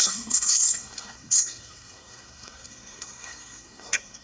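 Young long-tailed macaque screaming in high-pitched squeals that stop about a second in, followed by one short shriek and a brief squeak near the end.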